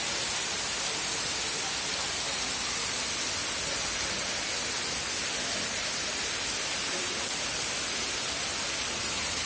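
Steady heavy rain falling, an even hiss with no breaks.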